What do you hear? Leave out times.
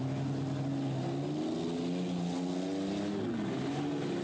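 Several minivan engines running and revving together in a demolition derby heat, their pitches rising and falling as the vans accelerate and back off.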